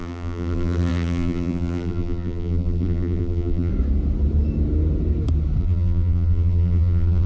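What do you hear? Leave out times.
Ride on a motor scooter: steady low rumble of wind on the microphone and the engine.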